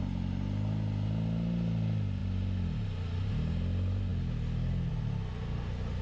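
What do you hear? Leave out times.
Four-wheel-drive competition truck engine revving hard and unevenly, its pitch surging and dropping again and again as the throttle is worked.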